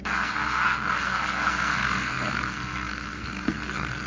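FM radio static: a steady hiss from a Sony Ericsson phone's FM radio tuned between stations. A station's voice cuts off just as it begins.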